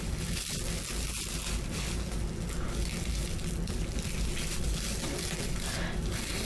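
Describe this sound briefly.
Plastic wrap crinkling and rustling on and off as it is handled and pressed against a face.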